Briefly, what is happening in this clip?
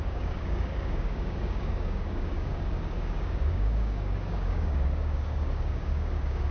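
A car driving: a steady low rumble of road and engine noise with no pauses.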